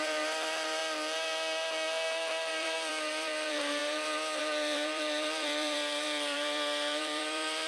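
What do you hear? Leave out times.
Modified garden tractor engine running hard at high revs under load, dragging a stoneboat.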